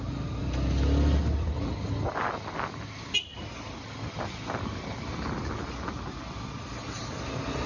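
Motorcycle engine running at low speed, strongest in the first two seconds, with a short horn toot about three and a half seconds in.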